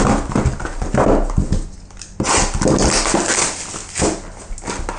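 Cardboard trading-card boxes being handled and opened: irregular rustles, scrapes and light taps of cardboard against hands and table.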